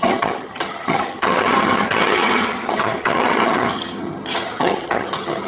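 Red cordless nail gun firing nails through the OSB skin of a structural insulated panel into the spline at the joint: a string of sharp shots with smaller clicks between them, the loudest three coming about a second apart, and a low hum between shots.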